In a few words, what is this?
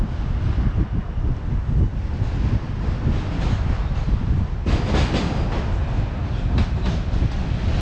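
subway train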